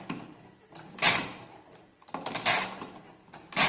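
Main crank of a 1920s Rapid pinwheel calculator turned three times with stiff, quick strokes, each turn a short mechanical rattle of the pinwheel and accumulator gearing, about a second and a quarter apart.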